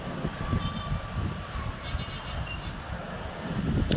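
Wind buffeting the microphone as a gusty low rumble, over faint traffic noise from the town below, with a few faint high tones about one and two seconds in.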